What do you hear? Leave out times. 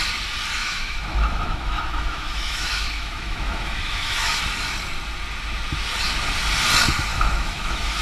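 Road and wind noise from riding past a line of stopped trucks: a steady wind rumble on the microphone.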